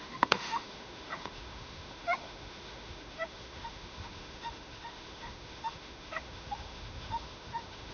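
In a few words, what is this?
animal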